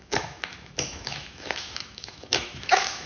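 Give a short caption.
Hands squishing and kneading a large mass of slime mixed with foam beads: a dense run of wet squelches and crackling pops.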